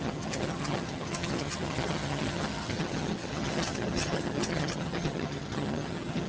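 Wind buffeting the microphone over the rumble of a moving vehicle, with a few light clicks or rattles around the middle.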